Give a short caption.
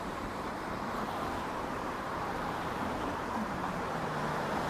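Street traffic on a busy city road: a steady rush of passing vehicles.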